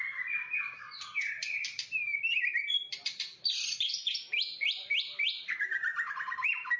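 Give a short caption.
White-rumped shama singing loudly.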